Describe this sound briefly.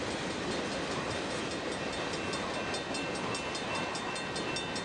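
Freight train wagons rolling through a grade crossing, wheels clattering on the rails, with the crossing bell ringing rapidly.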